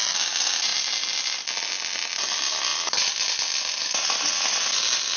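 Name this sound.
metalworking tools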